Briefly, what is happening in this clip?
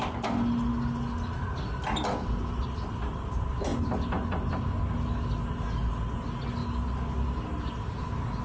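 Light metallic clicks and clinks of a steel crankshaft flywheel half and crank pin being handled and set on the bed of a hydraulic shop press.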